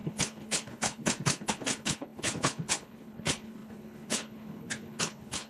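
Pneumatic nail gun firing nails into plywood cabinet panels, about twenty sharp shots, several a second for the first three seconds and then more spread out.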